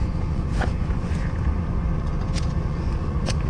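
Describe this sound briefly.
Fishing boat's engine running steadily with a low, even hum, with a few short clicks and taps from handling the rod and reel.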